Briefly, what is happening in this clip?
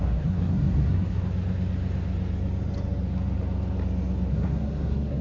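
Engine of a full-size high-roof 4x4 van running steadily under load as it crawls up a steep slickrock slope.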